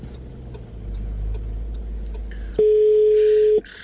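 Telephone ringback tone from a phone on loudspeaker: one steady, mid-pitched beep about a second long near the end, part of a ringing cycle of a beep every few seconds, meaning the called phone is ringing and has not been answered. A low rumble from the car cabin runs beneath it.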